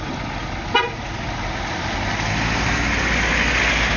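Truck engines running as a Hino Dutro truck drives through deep floodwater toward the listener, the rush of water splashing off its wheels swelling from about two seconds in. A short vehicle horn toot sounds about a second in.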